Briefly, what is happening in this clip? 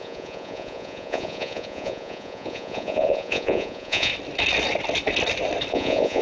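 A wolfdog pawing at a sliding glass door: bursts of claw scratches, clicks and door rattling.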